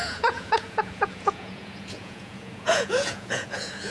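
A woman laughing hard. It opens with a loud shriek of laughter, then a run of short 'ha' bursts about four a second that grow fainter. After a pause of about a second, a few more breathy bursts of laughter come near the end.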